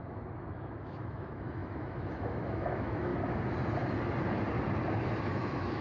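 SNCF Z 27500 electric TER multiple unit passing at speed: wheel-on-rail rumble swelling to its loudest about five seconds in, then beginning to fade as the train moves away.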